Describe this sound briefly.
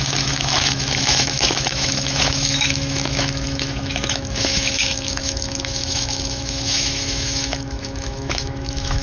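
Plastic bubble wrap and packaging crinkling and crackling as it is pulled open by hand.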